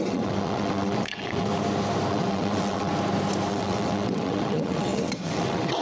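Steady hum of running machinery with several tones held throughout, broken by two sharp clicks, one about one and a half seconds in and one near the end, while a welding-wire spool is handled and set on a wire-feeder spindle.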